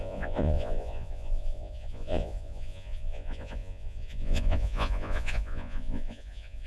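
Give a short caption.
Water sloshing and gurgling heard through a camera held underwater, muffled with a constant deep rumble.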